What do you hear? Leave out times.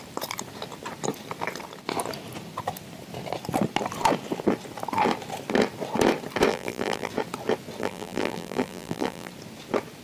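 Mouthfuls of blue Uzbek edible chalk chewed close to the microphone.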